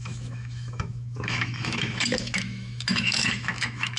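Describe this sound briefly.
Irregular metallic clinks, taps and scrapes as an iron 90-degree pipe elbow is turned onto a threaded 3/8-inch pipe nipple and gripped with a Swedish-pattern pipe wrench, over a steady low hum.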